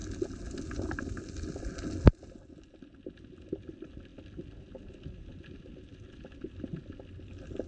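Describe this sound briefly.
Underwater sound recorded by a camera moving over a reef: a bubbling, rushing water wash with many small clicks and crackles.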